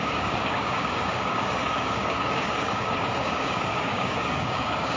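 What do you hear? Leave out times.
Passenger train led by an electric locomotive passing close by over a concrete rail bridge.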